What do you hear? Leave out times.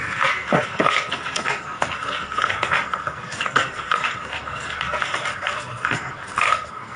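A utensil stirring grated chocolate into a thick, creamy cake mixture in a plastic mixing bowl: irregular scraping and soft knocks against the bowl.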